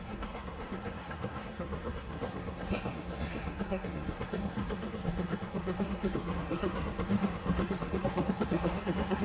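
Steam locomotive approaching, chuffing in a fast, even rhythm that grows steadily louder.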